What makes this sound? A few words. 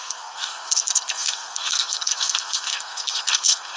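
clicks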